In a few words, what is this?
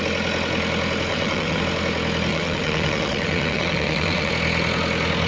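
backhoe loader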